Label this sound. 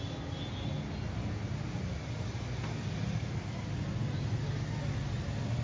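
ambience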